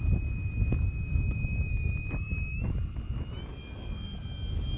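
RC foam model plane's motor and propeller whining steadily, the pitch stepping up twice, about two and a half and three and a half seconds in, as the throttle is raised. Underneath is a heavy low rumble.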